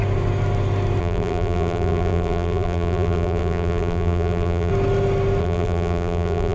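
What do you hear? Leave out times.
Case IH Magnum tractor's diesel engine running steadily while driving the field at about 7 mph, heard from inside the cab: an even drone with a constant hum.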